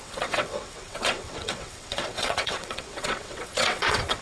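Wires being tucked into a plastic electrical project box as its faceplate is lowered onto it: scattered small clicks, taps and rustles of plastic and wire, with a sharper knock near the end.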